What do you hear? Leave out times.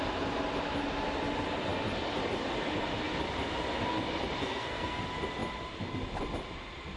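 Red S-Bahn electric multiple unit running past: a steady rumble of wheels on the rails under an electric motor whine that rises slowly in pitch.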